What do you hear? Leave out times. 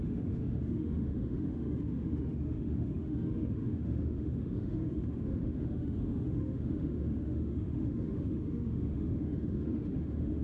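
Cabin noise inside a Boeing 737-800 in the climb after takeoff. The CFM56-7B engines at climb power and the airflow over the fuselage make a steady, loud, deep rumble.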